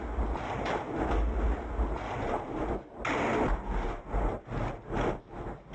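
Sound-design collage of irregular scraping and knocking noises over a deep low rumble. It breaks off for an instant about three seconds in and comes back louder.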